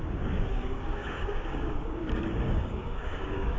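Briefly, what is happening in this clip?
Wind buffeting the microphone of a camera on a moving e-bike, over the rumble of its tyres rolling from gravel onto a wooden bridge deck. A faint wavering whine runs underneath.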